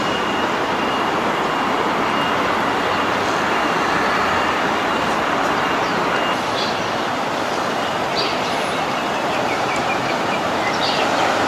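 Steady outdoor city ambience: a distant traffic hum, with a few faint high chirps over it, growing a little louder near the end.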